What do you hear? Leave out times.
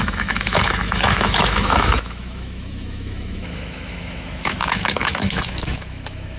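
A car tyre rolling over and crushing plastic objects one after another.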